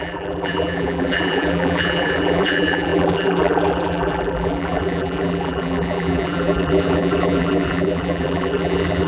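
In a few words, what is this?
train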